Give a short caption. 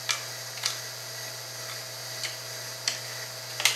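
1937 Rock-Ola World Series baseball arcade game running: a steady electric-motor hum under scattered light mechanical clicks.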